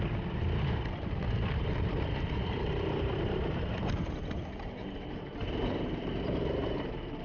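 ATV engine running steadily as the quad bike is ridden.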